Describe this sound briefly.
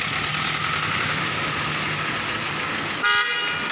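HMT 2511 tractor's diesel engine running steadily while the tractor stands still.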